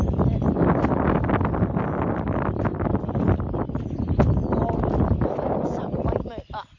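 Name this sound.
wind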